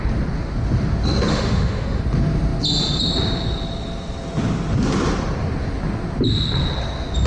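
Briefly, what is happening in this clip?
Squash rally in a walled court.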